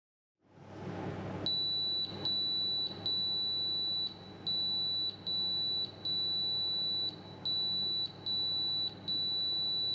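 Breville PolyScience HydroPro Plus sous vide circulator's timer alarm beeping high and steady in a repeating pattern of two short beeps and one long beep, three times over, over a low steady hum: the signal that the 15-minute cook at 85 °C is finished.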